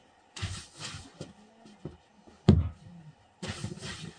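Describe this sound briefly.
Long thin wooden rolling pin working thin flatbread dough on a cloth-covered floor.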